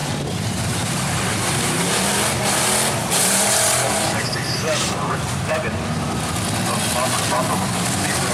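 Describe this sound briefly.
Several demolition derby street stock car engines running and revving at once, rising and falling in pitch, with occasional bangs of cars colliding.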